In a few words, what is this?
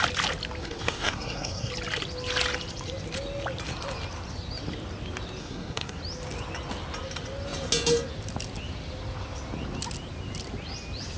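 water splash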